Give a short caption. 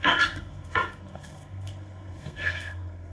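Chef's knife cutting chicken breast into small cubes.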